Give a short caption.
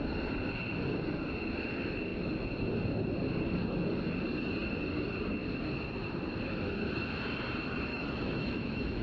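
F-15J fighters' twin turbofan jet engines running at taxi power: a steady high-pitched whine over a broad jet rush.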